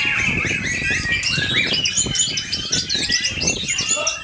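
White-rumped shamas (murai batu) singing, many birds at once, their quick whistled and chirped phrases overlapping densely, over a steady low rumble of background noise.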